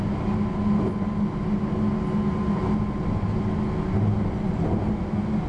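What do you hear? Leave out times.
Interior running sound of a JR West 321 series electric multiple unit travelling at speed: a steady low rumble of wheels on rail heard inside the carriage.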